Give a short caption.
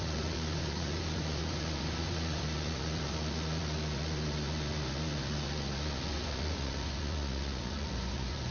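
Van's RV-7's piston engine and propeller running steadily, heard inside the cockpit.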